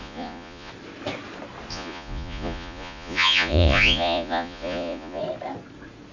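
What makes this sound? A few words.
child voice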